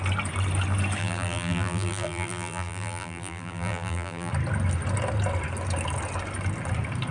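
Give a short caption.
Water sloshing, trickling and dripping as soaked split moong dal is rubbed by hand in a pan of water to loosen its skins, and the water is strained off through a plastic strainer into a metal bowl.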